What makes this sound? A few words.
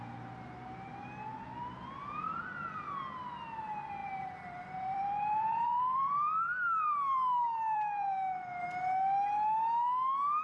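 siren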